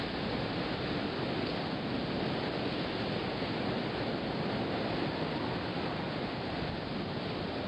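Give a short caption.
Ocean surf washing onto a sandy beach, mixed with wind buffeting the microphone: a loud, steady rush of noise.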